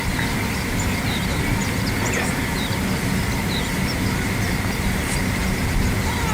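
Small birds giving faint, scattered short chirps over a steady low rumble of outdoor background noise.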